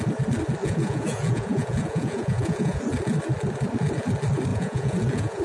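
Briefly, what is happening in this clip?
Steady low roar of a jet airliner cabin in cruise: engine and airflow noise heard from inside the cabin, with an uneven rumble in the low end.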